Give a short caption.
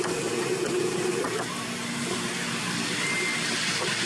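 Motorbike traffic passing on a road, swelling to a peak and fading.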